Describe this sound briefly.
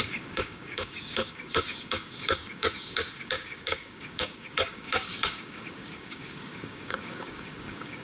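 Nails being hammered into a wooden pole.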